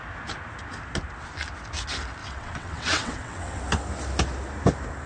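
Cardboard box being cut open with a box cutter and handled: scattered scrapes, rustles and clicks, with a sharp knock about four and a half seconds in.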